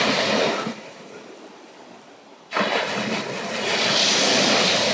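Small waves breaking on a sandy shore, twice: the first break and its wash die away about half a second in, and the second breaks suddenly a little past the middle and washes up the sand.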